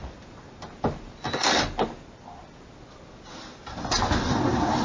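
Knocks and clatter from work on a sliding barn door and its overhead track: a couple of sharp knocks, a louder rattling clatter about one and a half seconds in, and a rough scraping noise lasting about a second near the end.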